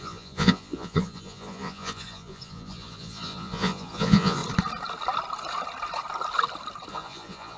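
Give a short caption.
Water sloshing and gurgling against a GoPro held just under the surface during a snorkel, with irregular knocks and splashes.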